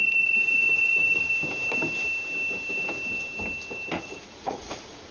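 A single high ringing tone that fades away over about five seconds, with a few soft knocks under it.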